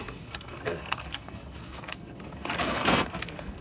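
Rockfish being handled and dropped into a plastic rice sack: crinkling rustles of the sack and light knocks, with a louder rustle about two and a half seconds in.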